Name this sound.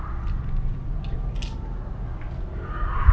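breathing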